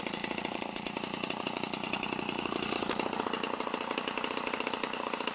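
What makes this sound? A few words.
model airplane engine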